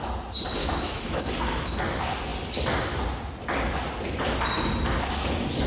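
Table tennis ball in a doubles rally, struck back and forth off bats and table: a quick run of sharp pings, one to two a second, each with a short ringing tone.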